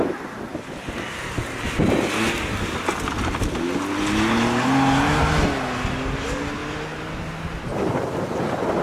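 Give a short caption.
Front-wheel-drive Toyota Yaris rally cars driven hard on a stage, one after another. Each engine climbs in pitch and drops back as the gears change.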